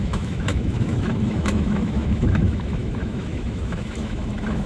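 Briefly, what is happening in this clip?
Car driving slowly on a dirt forest track, heard from inside the cabin: a steady low rumble of engine and tyres, with scattered small crackles and ticks as the tyres roll over fallen leaves and twigs.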